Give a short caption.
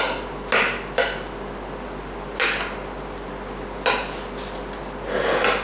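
Metal spoon clinking and scraping against a ceramic plate while stirring a soft avocado mash: about seven sharp clinks at irregular intervals.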